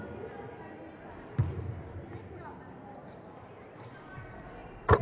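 Gymnasium sound of a basketball game: a basketball bouncing on the court, over a murmur of voices in the hall, with one clear bounce about a second in. A sharp knock comes just before the end.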